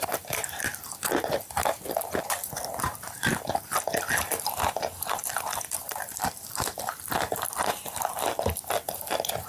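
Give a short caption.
Close-miked crunching and chewing as shortbread cookies dipped in a soft paste are bitten and eaten, with many sharp crisp crackles.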